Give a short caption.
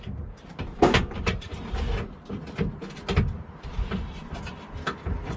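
Sharp clicks and knocks with handling scrapes as a built-in oven's door is worked into place.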